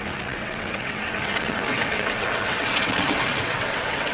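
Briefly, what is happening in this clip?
Hornby OO gauge 51xx Large Prairie model locomotive running past with its coaches: a steady whirr of the motor and wheels on the track, with light clicks.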